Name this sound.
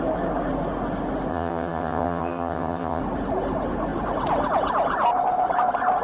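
siren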